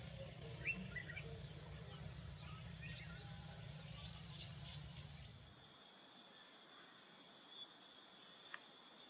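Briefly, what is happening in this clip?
Dense insect chorus, a steady high-pitched trill.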